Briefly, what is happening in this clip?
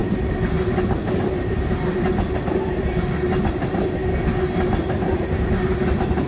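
Tank cars of a freight oil train rolling past close by: steel wheels on rail give a steady rumble with a constant ringing tone.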